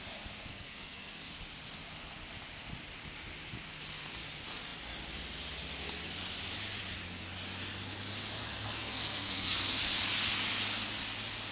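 Traffic on a wet, slushy street: a steady hiss of tyres on wet pavement that swells as a car passes close about nine and a half seconds in, with a low engine hum underneath from about halfway.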